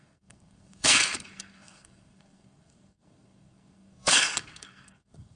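Two gunshots about three seconds apart, each a sharp crack with a short echoing tail.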